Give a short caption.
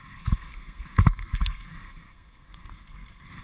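Skis hissing through deep powder snow in repeated swells, with a few sharp knocks.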